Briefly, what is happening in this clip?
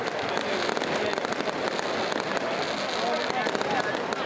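Aerial fireworks going off overhead in a rapid series of pops and crackles, over the continuous chatter of a large crowd.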